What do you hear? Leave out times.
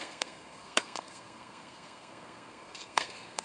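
Tennis balls struck by a racket and bouncing on a hard court: sharp pops at irregular intervals, some in quick pairs.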